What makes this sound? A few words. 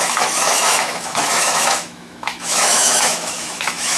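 RC toy car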